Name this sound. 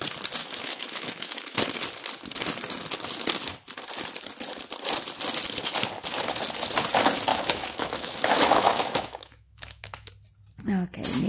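plastic bag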